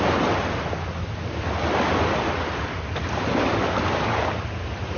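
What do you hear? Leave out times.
Outdoor ambience: a rushing noise that swells and fades in repeated surges.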